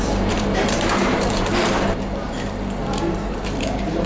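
Scissors snipping through a crisp, fragile roll of baked pastry strands: a run of short cutting sounds, thickest in the first two seconds, over a steady low room hum.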